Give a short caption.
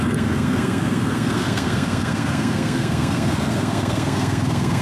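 Low, steady drone of a distant engine that slowly fades away, with a few faint clicks.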